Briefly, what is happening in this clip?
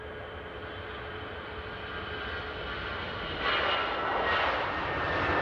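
Jet engines of an Airbus A320-family airliner at takeoff thrust through the takeoff roll and climb-out.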